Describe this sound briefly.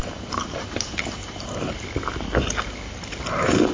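Close-miked chewing of noodles in black bean sauce.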